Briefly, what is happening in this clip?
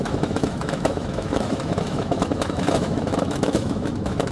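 A shop's stock of firecrackers set off by a fire: a dense, unbroken crackle of many small bangs and pops over a heavy low rush.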